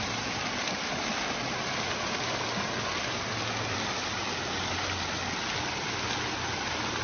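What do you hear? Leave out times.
Fountain with many jets splashing into its basin.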